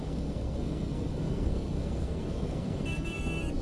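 Steady wind buffeting the microphone over the running motorcycle at road speed, with a vehicle horn sounding once for about half a second, about three seconds in.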